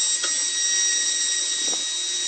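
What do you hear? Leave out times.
CNC router spindle milling aluminium.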